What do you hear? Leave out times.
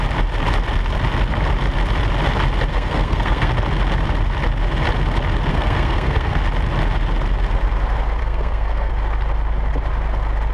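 Steady noise inside a car driving through heavy rain: engine and tyre rumble, with rain pattering on the roof and windscreen.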